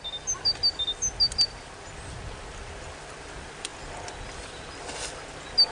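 Small songbird chirping: short high notes at a few set pitches in quick groups for about two seconds, then an even outdoor hiss with one faint click, and the chirping starts again near the end.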